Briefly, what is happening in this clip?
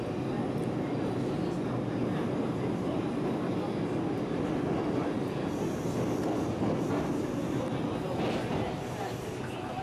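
Bombardier R142 New York City subway car heard from inside while running along the track.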